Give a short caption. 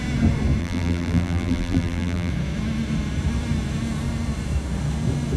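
East Midlands Railway Class 170 Turbostar diesel multiple unit running at speed, heard from inside the carriage: a steady rumble of the underfloor diesel engine and the wheels on the rails.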